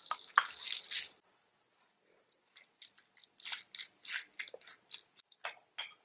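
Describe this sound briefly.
Boiled eggs being mashed with a metal potato masher in a glass bowl: soft squishing and scraping in two quick runs of strokes.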